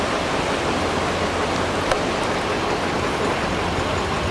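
Steady rush of a rocky mountain creek flowing over and between boulders, with a single sharp click about two seconds in.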